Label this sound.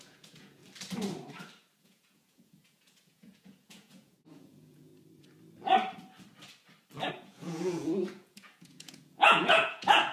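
dog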